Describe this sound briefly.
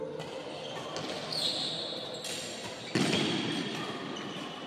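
Badminton doubles rally in a large hall: rackets striking the shuttlecock and players' footwork on the court, over steady spectator noise.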